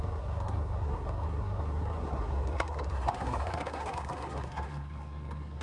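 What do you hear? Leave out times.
Light aircraft's piston engine and propeller running close by as a steady low drone.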